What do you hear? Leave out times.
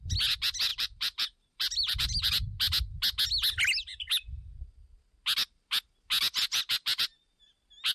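Sooty-headed bulbuls singing loudly and rapidly.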